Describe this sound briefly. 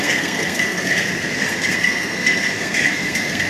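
Heavy thunderstorm rain pouring steadily onto slate roofs, with many small sharp taps of drops striking close by. A steady high tone runs underneath.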